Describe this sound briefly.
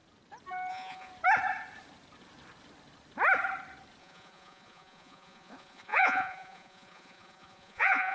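Dog whining briefly.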